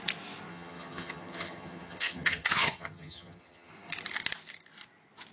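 Cardboard phone box and plastic accessory packaging handled on a table: crinkling plastic with sharp clicks and taps, loudest a little before halfway and again just past the middle.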